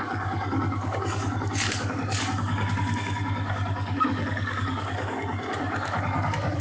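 Motorcycle engine running steadily while the bike moves over rough ground, with a few knocks and scrapes; the engine sound cuts off suddenly near the end.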